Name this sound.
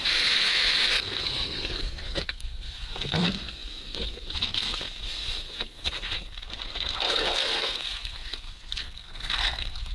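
slush water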